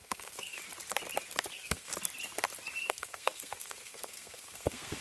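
Rain falling into a puddle of standing water: an irregular patter of drops splashing on the surface, with a few heavier, deeper splashes near the end.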